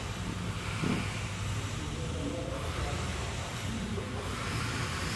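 Steady workshop background noise: a faint, even hiss with no distinct event.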